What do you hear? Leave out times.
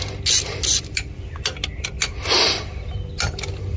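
Hand ratchet with a 12 mm socket clicking in short runs as a fuel rail bolt on a Gen 1 Prius engine is undone, mixed with sharp metallic clicks of the tool against engine parts.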